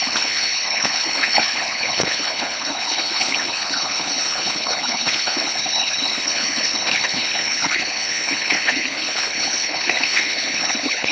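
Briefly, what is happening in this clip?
Shallow stream water trickling while a person wades through it.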